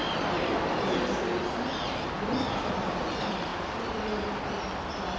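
Wetland ambience: a steady background hiss with a low buzzing coming and going and faint, short chirps of distant small birds scattered through.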